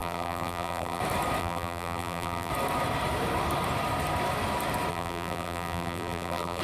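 Model freight train cars rolling past close by on their track: a steady rolling rumble with faint light ticks of wheels on the rails.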